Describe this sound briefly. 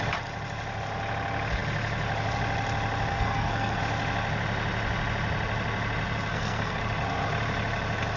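John Deere 2038R compact tractor's three-cylinder diesel running steadily under load while its grapple shoves and carries brush.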